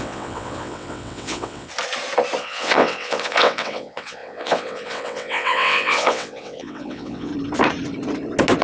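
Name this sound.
chicken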